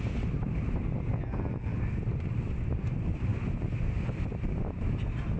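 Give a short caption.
Steady low rumble of a motor boat under way, with wind buffeting the microphone and water rushing past the hull.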